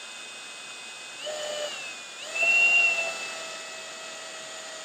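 Power drill driving a cage-mounted countersink cutter into a screw hole in an aluminium wing spar: a short run about one and a half seconds in whose whine dips in pitch, then a louder run from about midway that settles into a steady whine. A steady hiss sits under it.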